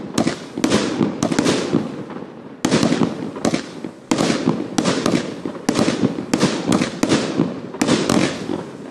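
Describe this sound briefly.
Evolution Fireworks' 'Prometheus' consumer firework cake firing: rapid strings of shots, each with a fading tail as the shells burst.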